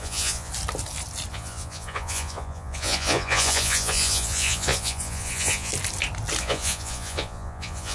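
Water poured onto potting soil, landing as many small, irregular drips and splashes.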